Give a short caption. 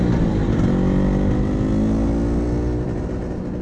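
Vespa PX scooter's two-stroke engine running on the move, its pitch rising and falling as it speeds up and eases off.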